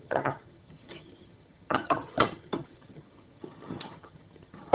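A small wooden box of cards and a board being picked up and moved on a wooden table: light knocks and scrapes in three short groups, the last near the end.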